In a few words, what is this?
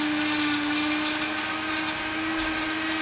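blender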